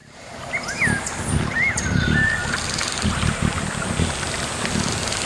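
After a brief moment of dead silence, a faint forest ambience fades in. A few short whistled calls slide up and down about a half and one and a half seconds in, over a low rumble.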